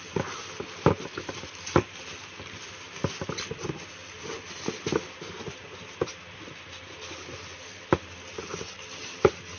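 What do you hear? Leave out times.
Plastic bags and bubble wrap crinkling and rustling in irregular bursts as packaged items are handled, with light knocks and scrapes against the cardboard box.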